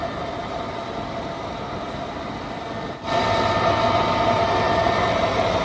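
Csepel RF 50/1250 radial arm drill running: an even machine hum with several steady tones. The hum steps up in loudness a little over three seconds in.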